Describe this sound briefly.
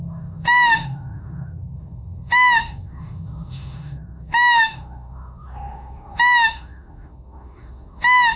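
Hunter's lure call for mouse-deer (kancil).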